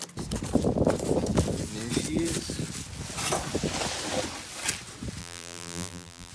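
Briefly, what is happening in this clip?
A long cardboard shipping box being cut open and its flaps pulled back.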